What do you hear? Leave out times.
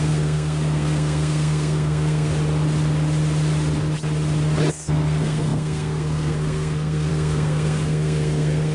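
Outboard motor running at steady cruising speed with a constant deep hum, over the loud rush of water and wind buffeting the microphone.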